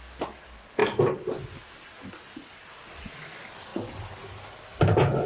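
Kitchen tap water running into a sink, with sharp clatters of dishes or utensils about a second in and again near the end.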